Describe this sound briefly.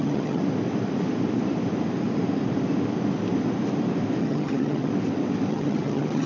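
Steady rushing of a river, an even low noise of flowing water.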